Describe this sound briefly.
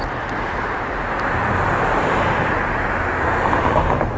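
Passing car traffic on wet pavement.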